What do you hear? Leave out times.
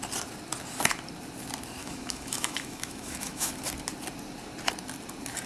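Crinkled foil wrapper of a chocolate egg and its paper box crackling and rustling in gloved hands: irregular small crackles and clicks over a steady low hum.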